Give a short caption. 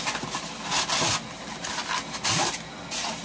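Tripod packaging being opened and handled by hand: a series of rubbing and sliding swishes.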